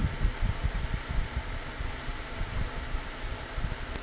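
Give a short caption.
Low, irregular rumbling background noise on the microphone, with no distinct events.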